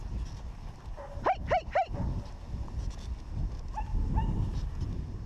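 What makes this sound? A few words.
dog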